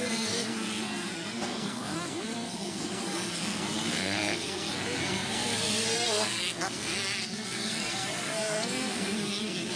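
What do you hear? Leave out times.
Honda CRF150RB dirt bike's four-stroke single-cylinder engine revving up and down as it is ridden around a motocross track, its pitch rising and falling continuously through throttle changes and gear shifts.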